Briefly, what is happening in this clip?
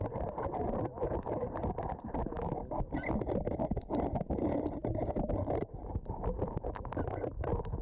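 Water sloshing and splashing close to the microphone, with knocks from the camera being handled in the water.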